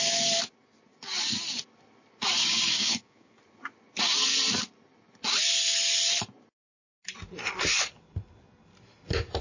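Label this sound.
cordless drill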